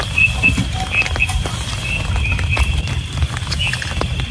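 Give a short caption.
Rain pattering on a tent as scattered ticks over a low rumble, with a steady high insect drone and a few short chirps from frogs.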